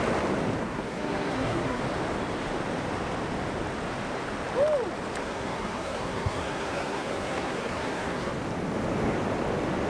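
Ocean surf washing up a sandy beach: a steady rush of breaking waves and swash. A short rising-and-falling call cuts in once about halfway through.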